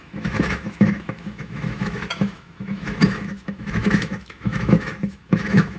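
Tapered hand reamer turned back and forth in a bridge-pin hole in a wooden guitar bridge, with irregular scraping and light clicks as it cuts. The hole is being widened and chamfered so the bridge pin will fit.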